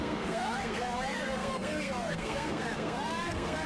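Race car engine heard from inside the cockpit: a loud, steady drone. Over it, higher-pitched sounds rise and fall about twice a second.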